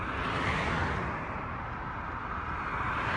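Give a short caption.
Outdoor traffic noise: a steady low hum.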